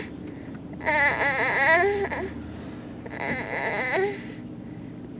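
A one-year-old's drowsy, whining cries as he falls asleep: one trails off at the start, then two more drawn-out wails follow, the last one fainter.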